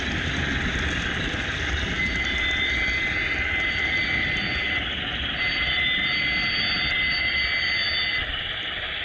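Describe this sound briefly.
HO scale model train running on the layout, heard from right behind the Broadway Limited Baldwin Centipede locomotive: a steady dense rattle and rumble of the wheels on the rails, mixed with the locomotive's onboard sound.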